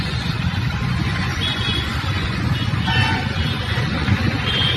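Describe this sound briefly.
Steady city traffic on a wet road: engines and tyre noise, with short vehicle horn toots several times.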